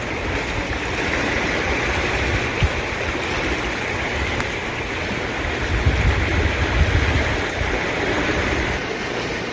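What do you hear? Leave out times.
Dam tailwater churning and rushing in swirling boils below the dam: a steady noise of moving water.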